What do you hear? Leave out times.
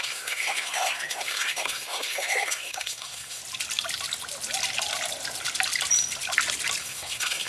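Water trickling steadily from a bamboo spout onto a small water wheel and into a pool, with short high chirps scattered over it.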